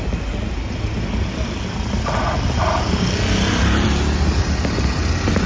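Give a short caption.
Steady low rumble of wind and road noise on a handlebar-mounted phone's microphone while riding a 20-inch folding bike.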